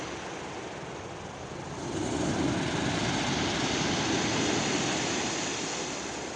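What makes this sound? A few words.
ocean waves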